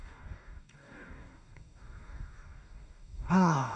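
Heavy breathing and rustling through cover, then about three and a half seconds in a loud, harsh burst that falls in pitch: a rooster pheasant flushing with a cackle.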